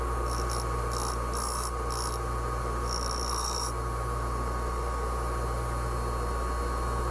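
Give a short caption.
Bench grinder motor running with a steady hum and a constant high whine, while hardened O1 tool steel is pressed against the grinding wheel to shape a boring bar's cutting edge.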